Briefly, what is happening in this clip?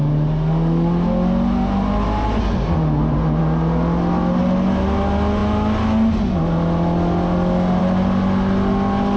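Alfa Romeo 1600 GTA's twin-cam four-cylinder race engine heard from inside the cabin: low revs through a slow corner.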